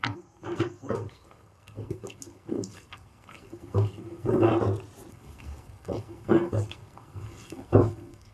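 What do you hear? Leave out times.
A silicone spatula stirring and scraping a thick, sticky nut-and-syrup mixture in a pot, making repeated wet squelching scrapes and clicks.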